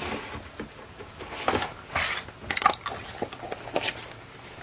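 Plastic slime jar and lid being handled on a table: a string of irregular light knocks and clicks, with some brief rubbing.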